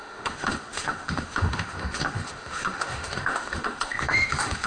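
A table tennis rally: the celluloid ball clicking sharply off the rackets and the table in quick succession, starting about half a second in.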